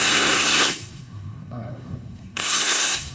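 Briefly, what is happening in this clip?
Flux-core wire welder laying three short tack welds.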